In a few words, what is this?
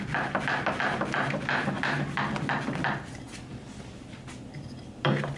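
wooden block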